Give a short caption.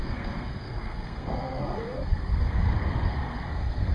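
Backyard hens vocalizing: a few soft short notes.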